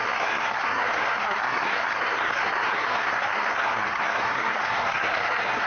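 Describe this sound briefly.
Large audience applauding steadily, a long unbroken round of clapping.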